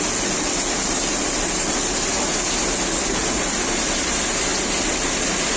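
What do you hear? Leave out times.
Heavy rain falling on flooded asphalt: a dense, steady hiss of a downpour.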